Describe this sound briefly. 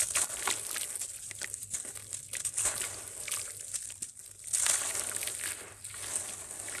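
Soaked chunks of grainy sand crushed and crumbled by hand in a basin of water: a dense gritty crunching and crackling.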